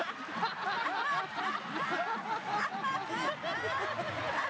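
Studio audience and guests laughing at a punchline, several people laughing and chattering over one another.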